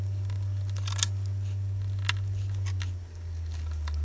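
A few faint clicks as plastic spring clamps are fitted onto the plates, about one and two seconds in, over a steady low hum that drops slightly in pitch about three seconds in.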